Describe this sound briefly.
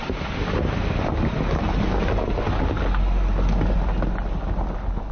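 Vehicle driving, with wind buffeting the microphone.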